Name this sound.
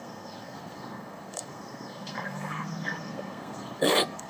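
cough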